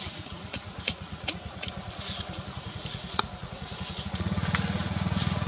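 A small engine running steadily with a low pulsing beat, growing louder about two-thirds of the way through. Light crackles of dry leaves are scattered over it.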